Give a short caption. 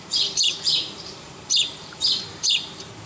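A small bird chirping over and over.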